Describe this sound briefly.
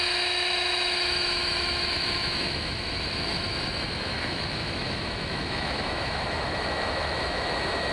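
Radio-controlled helicopter's motor and rotor heard up close from a camera mounted on the helicopter: a steady whine of several pitches over a constant hiss, shifting slightly a couple of times as it manoeuvres.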